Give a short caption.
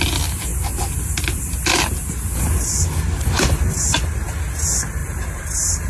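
Scraping and handling noises broken by a few sharp clicks.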